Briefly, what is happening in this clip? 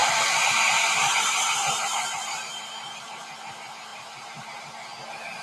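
Handheld hair dryer blowing on wet black paint to dry it.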